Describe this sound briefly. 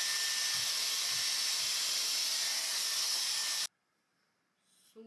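Hot-air styler with a round brush attachment blowing air through hair: a loud steady rush of air with a faint high whine.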